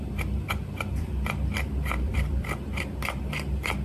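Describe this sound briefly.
Metal-tipped dotting tool scraping and crushing pressed powder blush in its plastic compact.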